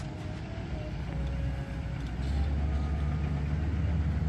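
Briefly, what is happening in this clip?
Car engines running as cars drive slowly past one after another.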